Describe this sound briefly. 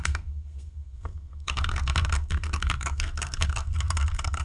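Mechanical keyboard with Akko Ocean Blue switches and Izakaya keycaps, typed on in fast, steady runs of key clacks broken by short pauses.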